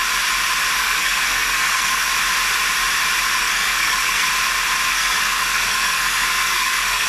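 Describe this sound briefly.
Steady rush of airflow over a wing-mounted microphone, mixed with the drone of a Diamond DV20 Katana's engine and propeller in level cruise flight. There is a constant tone throughout and no change in power.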